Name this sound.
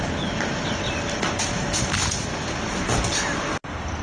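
street ambience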